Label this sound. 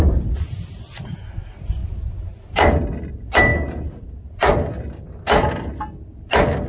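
hammer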